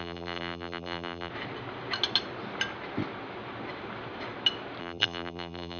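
A steel spoon clinking against a steel bowl, about six short ringing clinks in two clusters, over a steady background noise.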